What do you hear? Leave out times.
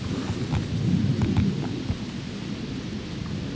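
Wind buffeting the microphone.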